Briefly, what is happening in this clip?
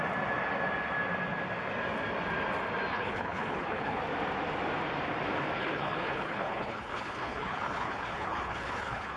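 Jet engines of a Boeing 747-400 airliner on final approach, a steady loud rush.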